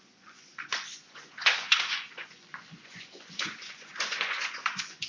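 A sheet of paper being folded into a paper airplane: dry rustling and crackling, with longer scraping swipes about two seconds in and again around four to five seconds in as creases are pressed down.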